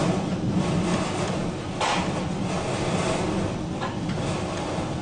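Ex-Melbourne W2-class streetcar running along street track: a steady rumble of the car and its wheels on the rails, with a sharp clatter about two seconds in and a lighter knock about three and a half seconds in.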